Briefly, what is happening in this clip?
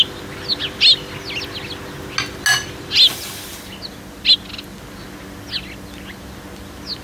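A spoon clinking and scraping against dishes.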